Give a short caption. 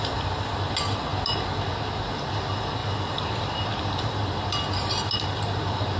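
Metal spoon clinking against a dish.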